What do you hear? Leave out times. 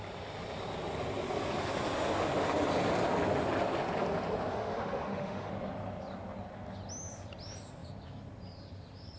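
A vehicle passing close by.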